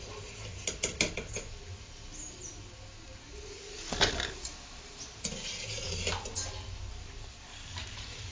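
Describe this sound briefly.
A metal ladle clinking and scraping against a metal kadai as fried gulab jamun balls are ladled into warm sugar syrup. The knocks come irregularly, sometimes in short clusters.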